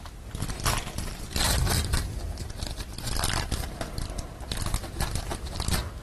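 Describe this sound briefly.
A foil trading-card pack wrapper being torn open and crinkled by hand.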